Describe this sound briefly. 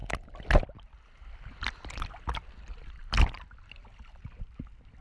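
Scuba diver breathing underwater through a regulator.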